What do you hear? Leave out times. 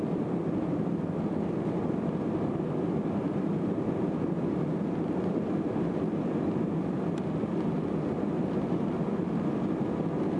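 Airbus A319 jet engines spooling up to takeoff thrust, heard from inside the cabin over the wing.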